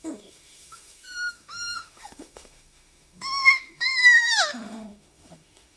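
Four-week-old beagle puppies play-fighting: a few short, thin whimpers, then two louder high-pitched cries about three and a half seconds in, the second sliding down in pitch.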